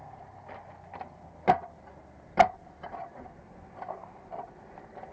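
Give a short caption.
Hand tools knocking, clicking and scraping on a rusted steel disconnect box as it is worked loose.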